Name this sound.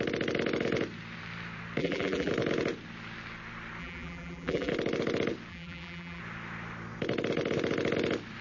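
machine gun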